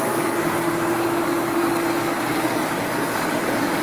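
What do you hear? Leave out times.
Bosch ErgoMixx MSM66150 600 W immersion blender puréeing vegetable soup in a steel pot.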